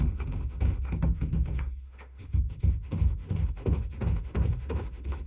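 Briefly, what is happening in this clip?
A 4-inch microfiber paint roller rolled back and forth over a wet-primed door panel: quick repeated rubbing strokes with a low rumble from the door.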